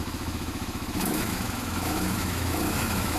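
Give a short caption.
Honda TRX300EX quad's air-cooled single-cylinder four-stroke engine idling, revved in many short throttle blips that each rise and fall back to idle. The owner says the carburettor clean-out has not cured its bogging under hard acceleration.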